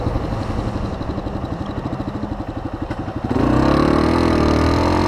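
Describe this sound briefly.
Yamaha 250 dual-sport motorcycle's single-cylinder engine running under a dense rumble of wind and road noise while riding.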